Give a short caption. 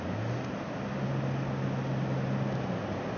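Jet rescue boat's engine running hard through the surf.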